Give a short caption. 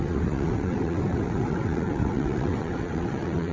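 Steady noise of ocean surf and wind on a phone microphone.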